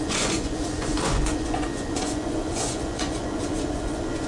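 A CD case and its paper booklet being handled: scattered short rustles and light clicks, with one sharper knock about a second in, over a faint steady hum.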